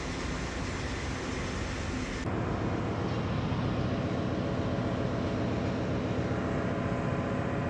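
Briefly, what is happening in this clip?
Steady, loud machinery noise in a ship's engine room.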